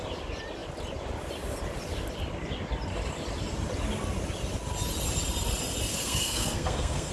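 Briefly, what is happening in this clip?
Outdoor city ambience heard from high above the streets: a steady low rumble of wind on the microphone and distant traffic.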